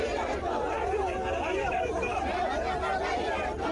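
A crowd of protesters shouting and talking over one another in a dense, unbroken babble of many male voices.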